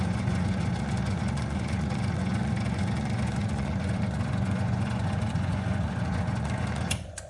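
Electric vacuum pump running steadily as it evacuates a bell jar, then switched off about half a second before the end with a click, its noise cutting off suddenly.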